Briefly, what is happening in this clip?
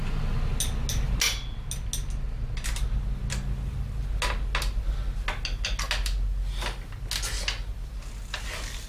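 Scattered metal clinks and rattles of a bicycle chain and tools while a single-speed rear wheel is set back in its dropouts to tension a chain that was too loose.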